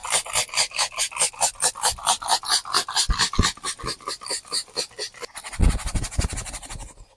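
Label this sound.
scrub brush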